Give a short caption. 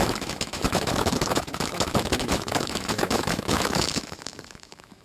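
The bare GoPro HERO2's own microphone recording its fall.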